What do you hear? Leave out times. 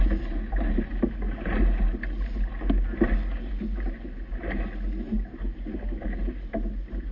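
Choppy river water slapping and splashing against a small boat's hull, with gusty wind buffeting the microphone.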